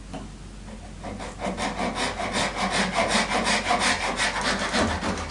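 Hand saw cutting through a wooden Door Gap Fix strip in quick, even back-and-forth strokes, starting about one and a half seconds in. A single sharp knock at the end.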